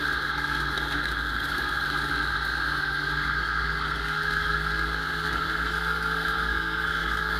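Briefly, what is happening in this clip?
Yamaha R1 sport bike's inline-four engine, heard from on board, running hard at steady high revs at track speed.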